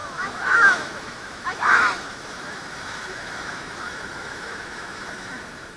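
Two short bursts of muffled whoops and shouts from rafters, about a second apart, over the faint steady rush of whitewater rapids.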